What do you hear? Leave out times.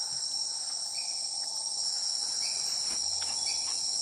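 Steady, high-pitched chorus of tropical forest insects, cricket-like, with a few faint short chirps now and then.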